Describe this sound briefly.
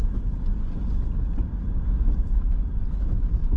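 Inside a vehicle crawling over a rocky dirt trail: a steady low rumble of engine and tyres, with many small knocks and rattles scattered throughout as the tyres go over rocks.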